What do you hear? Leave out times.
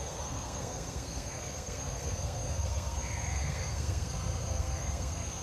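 Steady high-pitched drone of insects, with scattered short chirps and a low rumble underneath.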